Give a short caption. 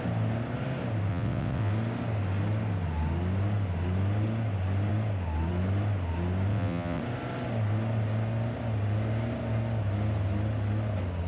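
Diesel engine of a LuAZ off-roader revving hard and unevenly as its wheels spin in deep mud, trying to climb out of a ditch with its differential locks not engaging. The engine speed keeps rising and falling.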